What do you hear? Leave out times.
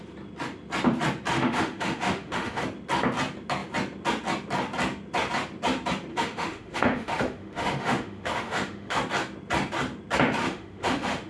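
Kitchen cleaver chopping cabbage leaves finely on a wooden cutting board.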